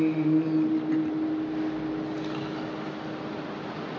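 A man's chanting voice holds the last note of an Arabic devotional verse for about the first second, then trails off into a steady, slowly fading wash of room noise.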